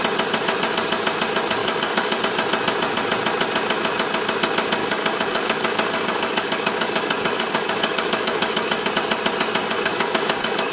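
Honda Accord's 2.2 i-CTDi four-cylinder common-rail turbodiesel idling steadily, with an even, rhythmic diesel clatter.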